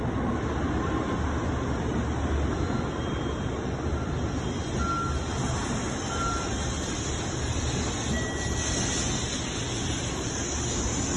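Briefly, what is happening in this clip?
Shinkansen train pulling into the platform, a steady rumble of wheels and running gear as the cars slide past, with a few short high tones now and then.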